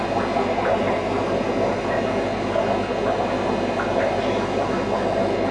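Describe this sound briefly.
Steady machine hum with a rushing noise, unchanging in level, with a few faint ticks.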